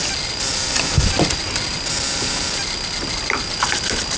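A few scattered small metallic clicks and ticks of a screwdriver working the points adjustment screw on a Model A Ford distributor's upper plate, loosening it to set the points gap. A soft low thump comes about a second in, and the sharpest tick comes near the end.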